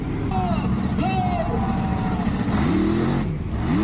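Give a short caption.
Monster truck engine revving hard and easing off again and again, its pitch rising and falling with each burst of throttle, with a few brief breaks in the sound.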